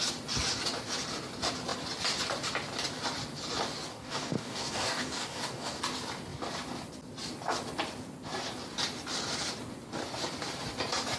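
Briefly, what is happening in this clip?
Stiff paper pieces rustling, scraping and crinkling as they are bent and slotted into one another to build an IQ lamp.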